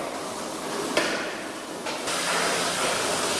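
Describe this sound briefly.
Milking parlour equipment: a steady hiss broken by a few sharp metallic clanks, irregularly spaced.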